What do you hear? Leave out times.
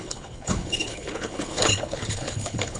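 Wood fire crackling and popping under a charcoal kebab grill, over a low steady rush of burning, with scattered sharp pops.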